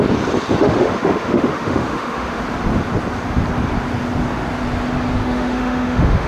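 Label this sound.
train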